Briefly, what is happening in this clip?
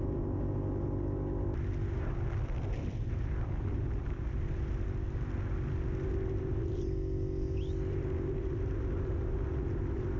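Puch 250 TF's two-stroke split-single engine running at a steady cruise under way, with wind rush on the microphone.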